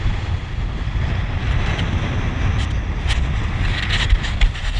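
Motorboat under way: wind buffeting the microphone with an uneven low rumble, and water rushing past the hull, with a few short louder splashes in the second half.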